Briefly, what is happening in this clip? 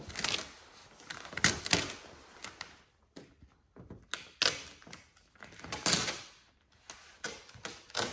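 Matte black vinyl hood decal being lifted from the paint and pressed and wiped down with a microfiber towel. It makes irregular peeling, crinkling and rubbing strokes, with short pauses between them.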